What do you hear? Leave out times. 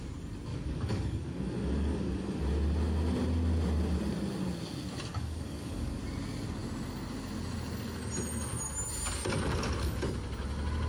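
Autocar ACX Heil front-loader garbage truck with a Curotto-Can arm working carts. The diesel engine revs up and falls back in several swells, the rise in engine speed that drives the hydraulics for the arm. A few short sharp hisses and knocks stand out.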